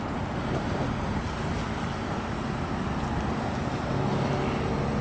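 Steady low rumble of distant city traffic with wind noise on the microphone, and a low engine hum joining in for a second or so about four seconds in.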